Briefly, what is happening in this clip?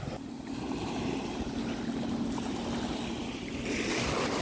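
Small sea waves washing in the shallows with wind buffeting the microphone, swelling into louder surges several times.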